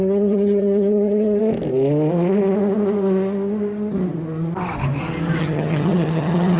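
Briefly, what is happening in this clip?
Rally cars at full throttle, one of them a Ford Fiesta R5, passing in turn. Each engine climbs in pitch and drops back at every upshift. The sound changes abruptly a few times as it cuts from one car to the next.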